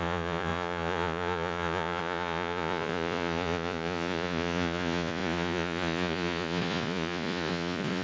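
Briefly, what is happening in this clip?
Freight train of tank wagons passing at speed behind a diesel locomotive.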